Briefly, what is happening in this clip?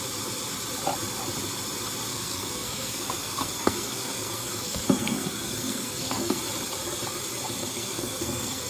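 Kitchen faucet running steadily into the sink while dishes are washed, with a few light clinks and knocks of dishes scattered through.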